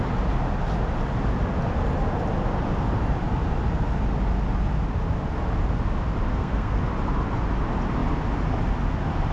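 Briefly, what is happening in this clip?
Steady road traffic noise from a busy city street.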